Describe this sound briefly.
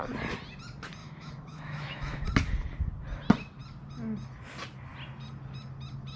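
Basketball thuds at scattered, irregular moments: a ball bouncing on a concrete driveway and striking the backboard and rim of a portable hoop.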